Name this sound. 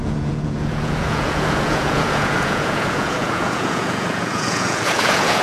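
engine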